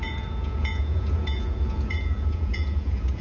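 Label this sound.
freight train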